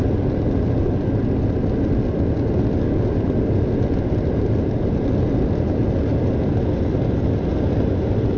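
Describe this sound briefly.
Boeing 737-800's CFM56-7B engines and undercarriage during the landing rollout, heard inside the cabin.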